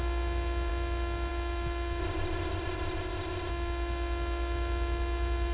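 Steady electrical hum in the sound system: a low drone with a fainter steady tone above it, unchanging throughout.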